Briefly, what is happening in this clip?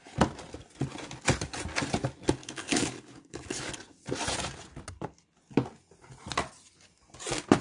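Cardboard packaging of a trading-card collection box being torn open and its clear plastic blister tray handled.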